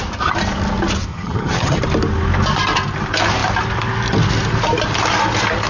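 Empty aluminium drink cans and plastic bottles clattering and knocking as they are handled and fed one by one into a TOMRA reverse vending machine, which keeps up a steady low hum as it takes them in.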